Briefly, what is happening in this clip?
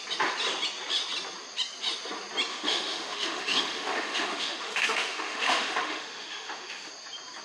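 Steady high insect drone, with irregular scuffling and a few sharp knocks from monkeys moving on a corrugated metal roof.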